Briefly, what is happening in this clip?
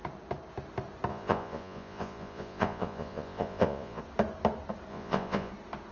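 Kitchen knife tip pricking rolled pizza dough and tapping through it onto the plate.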